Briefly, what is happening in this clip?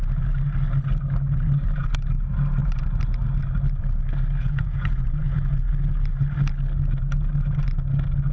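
Mountain bike riding noise picked up by a camera on the bike: a steady, loud low rumble of wind on the microphone and tyres rolling over dirt and dry leaves, with frequent sharp clicks and rattles from the bike over the bumps.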